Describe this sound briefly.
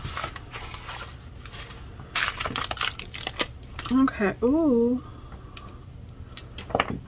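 Thin plastic packaging crinkling and rustling as it is handled, in many short irregular bursts.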